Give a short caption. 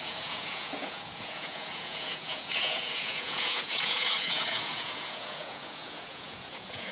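Screen installation tool pressing aluminum screen mesh into the metal frame channel of an RV screen door.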